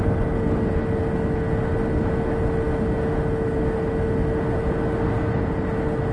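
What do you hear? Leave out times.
Radio-controlled model airplane in flight, heard from its onboard camera: a steady rush of wind over the microphone.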